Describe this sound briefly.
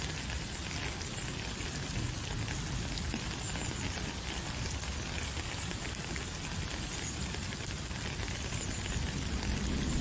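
Steady rain falling: an even hiss dotted with many small drop ticks.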